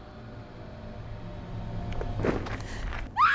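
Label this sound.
scream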